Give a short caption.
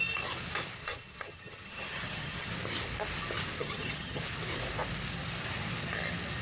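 Chopped onions and tomatoes sizzling in hot oil in a metal pan, stirred with a steel spoon that scrapes and clicks against the pan.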